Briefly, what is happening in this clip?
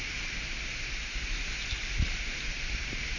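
Steady rushing hiss of a waterfall, with a few low thumps on the microphone.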